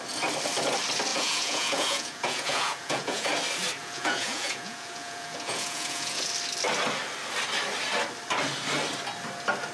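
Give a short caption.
Kärcher vacuum cleaner running with a steady whine and rushing suction. Its nozzle rattles, clicks and scrapes against the steel inside of a pellet barbecue as it sucks out ash and debris.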